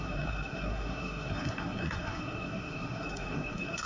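Mouth sounds of eating crispy fried pork knuckle skin: a few faint wet clicks, then a quick cluster of sharp crunches near the end as a piece is bitten into. A faint steady whine sits in the background.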